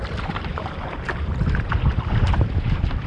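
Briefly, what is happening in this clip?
Water rushing and splashing along the bow of a Fenn Bluefin-S surfski under way on choppy water, mixed with wind noise on the microphone that swells and eases.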